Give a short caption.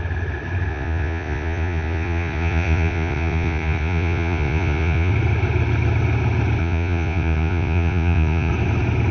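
Thai State Railway GE diesel locomotive sounding two long horn blasts.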